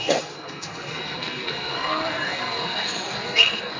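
Steady background noise of cars queued at a toll booth, with a faint high whine throughout and one short, sharp rising chirp about three and a half seconds in.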